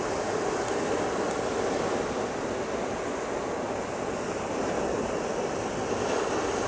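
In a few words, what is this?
ocean waves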